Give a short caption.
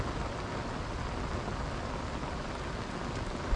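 Heavy downpour of rain pouring steadily onto pavement and a flooded road: a dense, unbroken hiss that shifts slightly in tone a couple of times.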